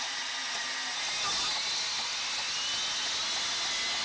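RIDGID 18V cordless compact band saw running free with no material in the cut, its motor and blade speeding up as the variable-speed dial is turned from the lowest setting (320 surface feet per minute) toward the top (680). The whine gets a little louder and climbs slowly in pitch after about a second and a half.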